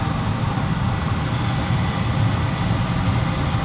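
Steady kitchen stove noise: a range hood fan running with a hum, over food frying in hot pans, including a steak in a smoking-hot cast iron skillet.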